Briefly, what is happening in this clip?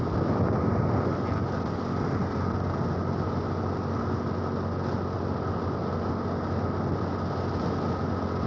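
Steady rush of wind and road noise while riding a motor scooter at speed, with the scooter's engine running evenly underneath.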